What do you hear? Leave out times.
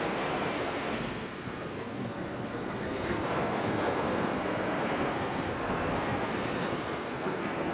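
Small sea waves breaking and washing up a stony shore.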